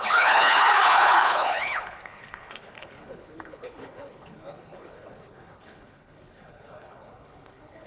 Student activism, Rock Band songs for the student activism, Students and the public to participate live recordings, People and students occupied the Legislative Yuan
Zoom H6+ Rode NT4